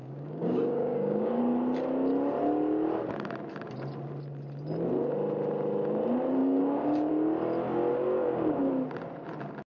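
Ford AU II LTD's 5.6-litre V8 accelerating hard in first gear, heard inside the cabin. The engine note climbs steadily for about three seconds, eases back, then climbs again for a longer pull before falling away just before the sound cuts off.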